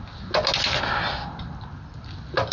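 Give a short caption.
Ratcheting click-type torque wrench on a truck lug nut: its ratchet clicks in four short rattling bursts as the handle is worked back and forth.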